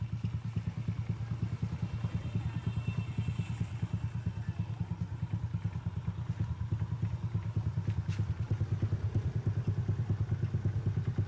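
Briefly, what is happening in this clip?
Honda Wave S 110 square-head single-cylinder four-stroke engine, built up with a 54 kit, idling steadily with an even exhaust beat. The idle is smooth and settled, the sign of a freshly rebuilt engine running well.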